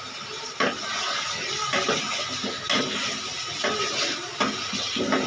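A wooden spatula stirs chunks of kachalu through frying masala in a non-stick wok, knocking sharply against the pan about once a second, over a steady sizzle.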